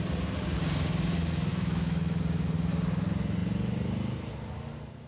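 Road traffic passing close by: a light truck's engine running right past, with a car and a motorcycle going by. The engine hum is loud and steady, then fades away near the end.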